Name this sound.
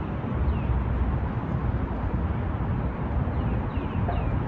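wind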